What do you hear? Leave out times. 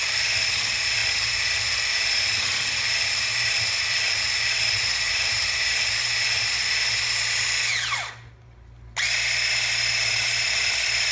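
Electric hand blender with a whisk attachment whisking pancake batter.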